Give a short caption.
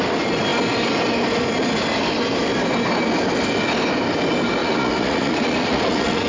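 Freight cars of a long intermodal train (autoracks and double-stack container well cars) rolling steadily past, steel wheels on rail making a continuous loud rumble with steady squealing tones from the wheels on top.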